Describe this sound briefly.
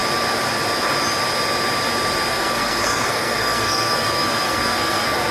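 CNC vertical machining centre milling an ergal aluminium part under flood coolant.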